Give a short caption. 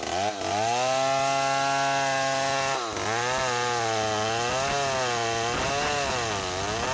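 Custom-assembled chainsaw ripping a red meranti log lengthwise, its engine pitch rising and falling again and again under load.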